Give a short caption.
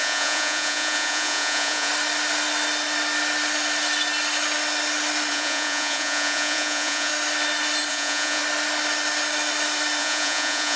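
Four-spindle CNC router carving a wave pattern into a wood board: the spindle motors' steady whine with the noise of the bits cutting the wood, unchanging throughout.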